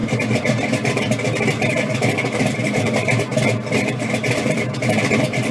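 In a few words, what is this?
car engine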